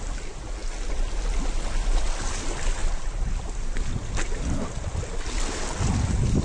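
Small sea waves washing in over rocks and shingle at the water's edge, with wind buffeting the microphone.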